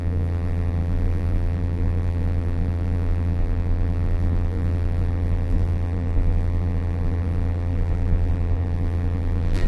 Dongshan Township, Yilan County - Local Train
from Luodong Station to Xinma Station, Zoom H4n+ Soundman OKM II
Dongshan Township, Yilan County, Taiwan